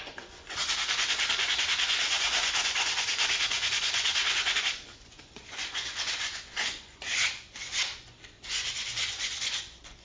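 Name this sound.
sandpaper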